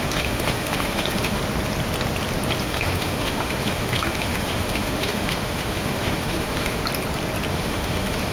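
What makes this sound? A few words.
cat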